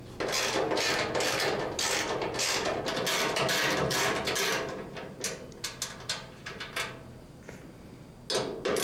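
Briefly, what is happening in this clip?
A socket ratchet clicking in quick runs as nuts are unthreaded.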